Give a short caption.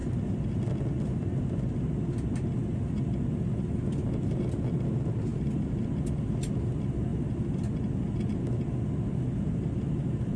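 Steady low rumble of jet airliner cabin noise in flight, the engines and rushing airflow heard from inside the cabin at a window seat.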